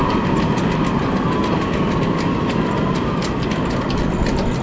Ved Fjorden, Struer, Danmark - Struer Harbor sound of heavy wind and sailboats
Heavy wind and sounds from sailboats mast. Recorded with rode NT-SF1 Ambisonic Microphone. Øivind Weingaarde